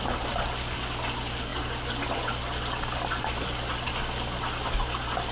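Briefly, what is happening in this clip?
Steady trickle of water from an aquarium's filter running.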